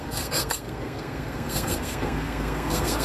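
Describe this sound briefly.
Small metal hand file rasping on a motorcycle key blank as a new key is cut by hand. The filing comes in short spells of quick strokes.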